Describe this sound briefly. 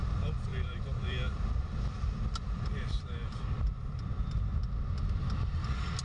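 Road noise inside a moving car's cabin: a steady low rumble of engine and tyres.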